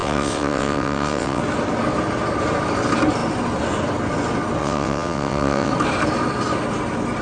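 Graphtec CE7000-40 cutting plotter running steadily as its cutting head travels over a sheet of sticker paper, with faint ticks over an even motor sound.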